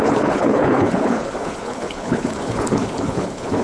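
Thunderstorm: rain falling with a roll of thunder that comes in suddenly, is loudest in the first second, then fades away over the next few seconds.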